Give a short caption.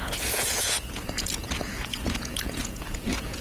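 Close-up eating sounds: a person chewing a mouthful of avocado ice cream with crunchy chopped almonds, many small crisp crunches.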